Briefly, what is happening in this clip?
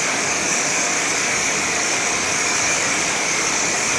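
Car wash tunnel dryer blowers running steadily: a loud, even rush of air with a high whine on top, blasting water off the van's body.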